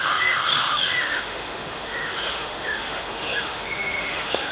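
Tropical rainforest ambience: short scattered bird calls over a steady background hiss, with a louder call in the first second.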